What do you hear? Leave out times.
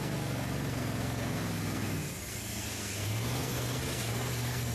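Off-road buggy's engine heard from inside the cockpit, running steadily.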